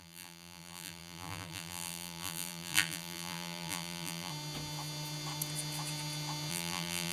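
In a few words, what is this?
mains hum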